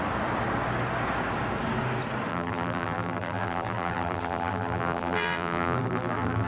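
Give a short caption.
Road traffic on the street below.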